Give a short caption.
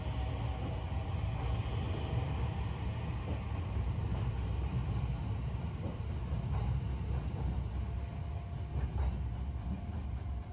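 Sunrise Izumo sleeper train, a 285 series electric multiple unit, pulling out of the station and running past close by. A heavy rumble of wheels on the rails with a few clicks over the rail joints, and an electric motor whine that rises slowly in pitch as the train gathers speed.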